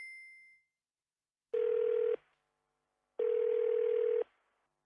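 A chime fading out over the first second, then a telephone ringing tone on the line sounding twice: a short buzzy tone about two seconds in and a longer one about a second later, the signal that the called phone is ringing. A sharp click near the end.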